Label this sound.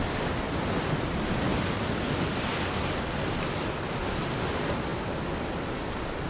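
ocean waves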